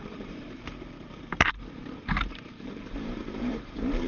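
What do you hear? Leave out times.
Single-cylinder KTM enduro dirt bike running at low speed over rough creek-bed and woods trail.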